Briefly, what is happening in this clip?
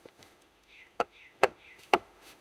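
Chainsaw running at full throttle while making the felling back cut through a thick spruce trunk.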